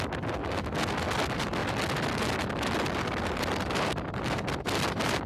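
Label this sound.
wind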